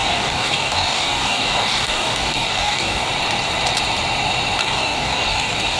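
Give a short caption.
Thick dry-cured bacon sizzling and crackling in a frying pan on a camp stove, steady throughout.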